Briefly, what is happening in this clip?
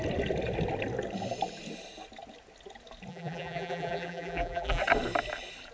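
Scuba diver breathing through a regulator underwater.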